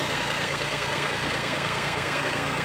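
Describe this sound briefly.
A Surya threshing machine running off a Mahindra 295 DI Turbo tractor: the tractor engine and the spinning thresher and blower make a loud, steady mechanical noise with a humming tone.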